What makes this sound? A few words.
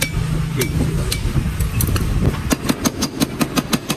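power hammer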